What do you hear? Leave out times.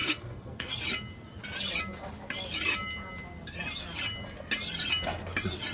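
Steel cleaver blade, forged from a tractor plough disc, scraping back and forth across a wet sharpening stone by hand.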